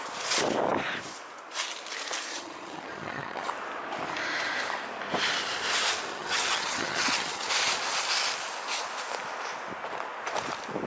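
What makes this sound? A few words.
footsteps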